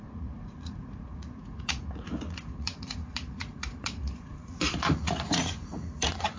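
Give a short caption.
Light clicks and taps of a small screwdriver and plastic parts as a remote control's back and battery compartment are handled and pressed together.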